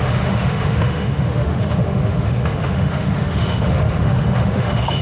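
Small vehicle driving slowly along a road: a steady low rumble of its motor and tyres that holds an even level throughout.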